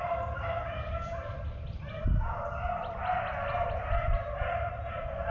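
A pack of beagles baying together on a swamp rabbit's trail, many overlapping voices going without a break. A low thump about halfway through is the loudest moment.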